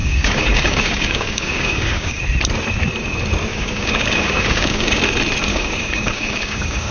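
Mountain bike rolling fast down a packed dirt trail, heard from a handlebar-level camera: wind rushing over the microphone and tyres rumbling on the dirt, with scattered clicks and rattles from the bike and a faint steady high-pitched buzz.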